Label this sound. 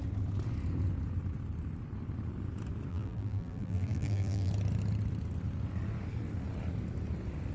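engine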